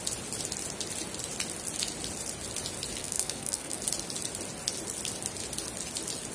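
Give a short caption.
Steady rain falling, with many close drops ticking sharply over an even hiss.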